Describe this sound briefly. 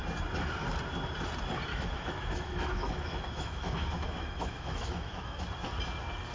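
A steam-hauled goods train pulls away, its wagons and brake van rumbling along the track with scattered sharp clicks over the rail joints.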